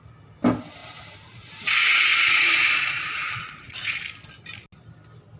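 Dry-roasted urad dal poured out of a stainless steel kadai onto a plate: a knock about half a second in, then a loud rattling pour of the lentils for about two seconds, ending in a few sharp taps.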